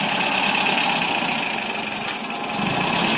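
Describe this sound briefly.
A 1947 Alvis TA-14's four-cylinder engine running while the car is driven, its pitch rising and falling with the revs.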